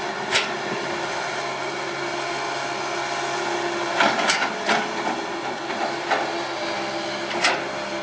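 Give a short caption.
Komatsu PC160 hydraulic excavator's diesel engine running steadily while digging, with tones that swell and fade as it works.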